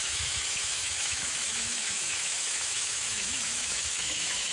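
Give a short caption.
Battered chicken thighs deep-frying in a wok of hot oil: a steady, hissing sizzle.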